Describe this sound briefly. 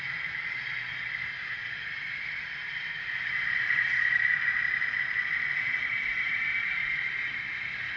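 Model diesel locomotives and train running on the layout's track: a steady whirring hiss of the motors and wheels on the rails.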